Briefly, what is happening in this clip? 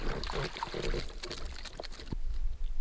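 Water splashing as a wooden landing net is dipped in to scoop a hooked trout beside an inflatable boat.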